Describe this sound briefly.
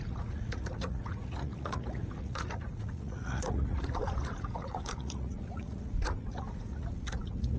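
Steady low rumble aboard a small fishing boat at sea, with many small clicks and knocks from handling gear and the catch.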